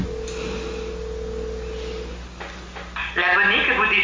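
Outgoing phone call ringing out: one steady ringback tone lasting about two seconds, and the call goes unanswered. A man's voice comes in near the end.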